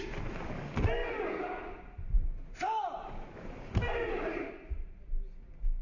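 A group of karateka performing techniques in unison: three sharp cracks of gi cloth snapping, a second or two apart, each marked by a short shout, echoing in a large hall.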